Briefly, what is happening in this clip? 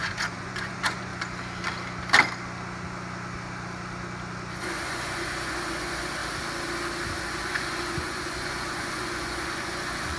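Water mist lance spraying into a car's engine bay to put out an engine fire: a steady hiss over the drone of a pump engine, with a few sharp cracks.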